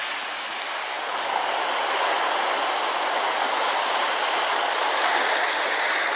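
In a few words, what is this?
outdoor ambience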